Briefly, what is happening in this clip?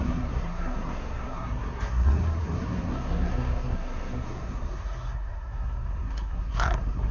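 Pickup truck driving on snow.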